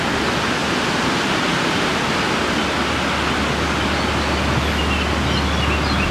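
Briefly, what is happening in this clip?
Steady outdoor wind and rustling noise.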